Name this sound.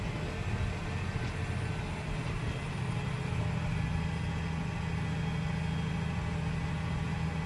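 tractor engine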